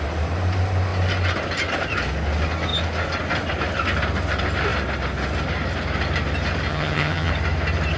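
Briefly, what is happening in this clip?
Heavy diesel engine of earthmoving machinery running, its low drone stepping up and down in pitch.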